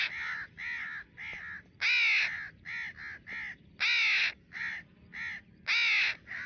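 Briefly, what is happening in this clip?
Fledgling house crow giving harsh, repeated begging caws with its gape open and wings spread.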